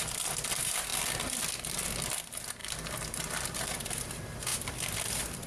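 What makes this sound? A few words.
crackling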